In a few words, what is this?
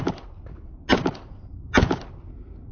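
pistol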